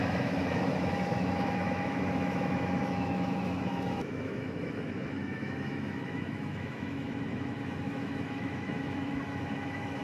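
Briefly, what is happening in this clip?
Rice combine harvester running steadily as it cuts and threshes paddy.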